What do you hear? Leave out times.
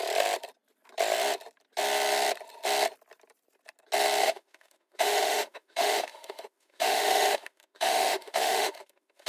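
Brother SQ9185 computerized sewing machine stitching fabric strips in short runs, its motor starting and stopping.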